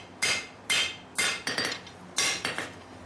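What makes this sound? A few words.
hammer on anvil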